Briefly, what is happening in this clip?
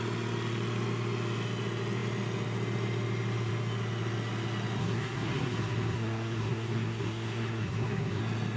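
Dresser motor grader's diesel engine running steadily at an even low pitch while its blade spreads dirt.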